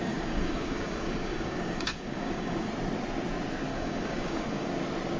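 Steady rushing air noise, like a fan running, with a single short click about two seconds in.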